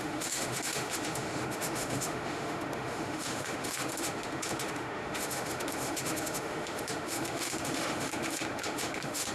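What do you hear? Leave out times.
Crushed ice being pressed and packed by hand into a plastic cup around a wooden stick, and scooped from a steel bowl, with irregular crunching and crackling clicks throughout.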